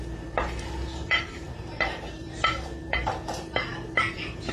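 Wooden spoon tapping and scraping against a plate, about ten sharp taps at roughly one and a half a second, as diced butternut squash is knocked off into a skillet of penne.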